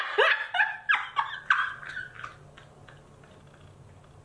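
A woman laughing hard: a rapid string of high-pitched cackles, about three a second, that dies away about halfway through.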